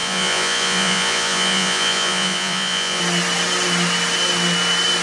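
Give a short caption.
Benchtop thickness planer running as it cuts a cedar and epoxy board, its pitch bending with the load.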